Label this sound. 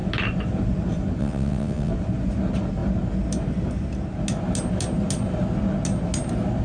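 hammer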